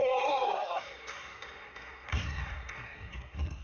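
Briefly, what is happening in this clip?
Table tennis rallies: the plastic ball clicking repeatedly off bats and table, with low thumps between the hits and voices shouting now and then, ringing in a large sports hall.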